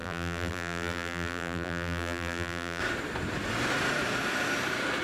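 Land Rover Discovery Td5 diesel engine running steadily under load as the 4x4 crawls up a steep, rocky off-road climb.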